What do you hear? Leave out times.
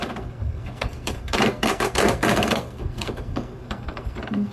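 Cardboard advent-calendar compartment being opened and its contents handled: scattered clicks and crinkles.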